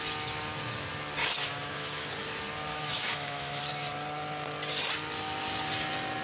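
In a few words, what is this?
scythe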